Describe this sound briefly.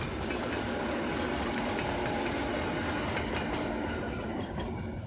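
EN57ALc electric multiple unit passing close at speed, its wheels clattering on the rails.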